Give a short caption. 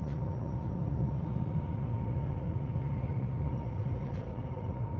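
Eurostar Class 374 (Siemens Velaro E320) high-speed train decelerating under 1,500 V DC, heard from on board: the IGBT traction inverter's braking sound over the low rumble of running.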